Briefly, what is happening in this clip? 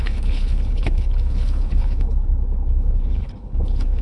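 Biting into and chewing a double burger topped with crunchy tortilla strips and crispy corn, with scattered small crunches and crackles. Under it runs a steady low hum of the car cabin.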